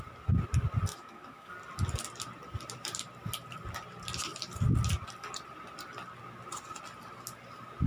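Crinkling of plastic chocolate-bar wrappers in the hands, short sharp crackles scattered through, with several dull low thumps and a faint steady high whine underneath.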